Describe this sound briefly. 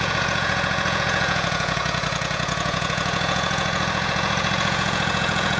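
Wood-Mizer portable band sawmill's gas engine running steadily.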